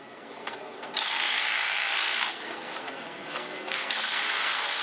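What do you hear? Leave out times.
Pneumatic impact wrench working the wheel nuts of a rally car during a wheel change.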